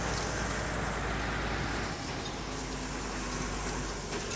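Deutz tractor's diesel engine running steadily while driving, heard from the cab, a constant low rumble with rattle and wind noise.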